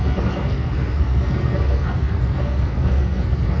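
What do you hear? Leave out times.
Inside an NJ Transit Multilevel commuter coach running at speed: a steady low rumble of wheels on rail.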